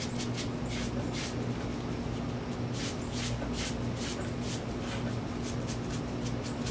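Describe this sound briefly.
Sponge rubbing over unfired ceramic greenware in quick, irregular, scratchy strokes as the piece is cleaned, with a faint steady hum underneath.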